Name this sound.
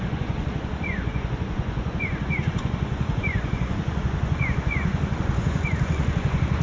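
engine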